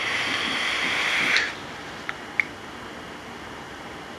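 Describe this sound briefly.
A long drag on a vape.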